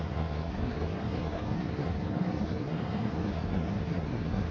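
Passenger boat's engine running steadily under way: a constant low drone with a thin steady whine above it, over an even hiss of water and wind.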